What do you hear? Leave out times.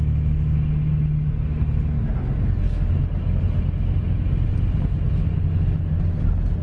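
Scania coach's diesel engine running under way, heard from inside the cabin near the rear, with tyre and road noise.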